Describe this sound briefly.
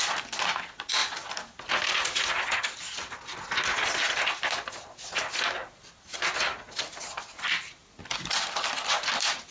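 Thin plastic membrane sheets of a membrane keyboard crinkling and crackling as they are peeled apart and handled, with many irregular small clicks.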